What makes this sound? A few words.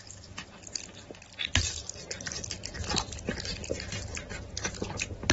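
cat eating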